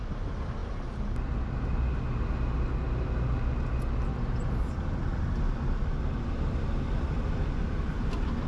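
Car driving on a paved road, heard from inside the cabin: a steady low rumble of engine and road noise.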